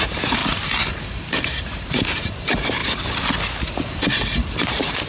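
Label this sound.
digging bar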